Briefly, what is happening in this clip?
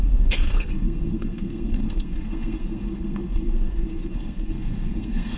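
Airliner cabin noise as the jet rolls on the ground after landing.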